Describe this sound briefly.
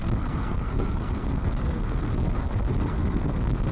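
Loud, steady wind buffeting on the microphone from a Kawasaki KLR650 motorcycle riding at freeway speed, with the bike's engine running underneath.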